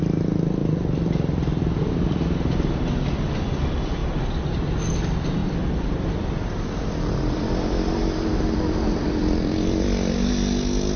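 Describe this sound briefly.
KRL commuter electric train running past close by: a steady rumble of wheels on rail.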